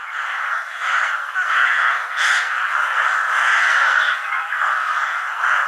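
A flock of crows cawing, many calls overlapping into a dense, continuous chorus.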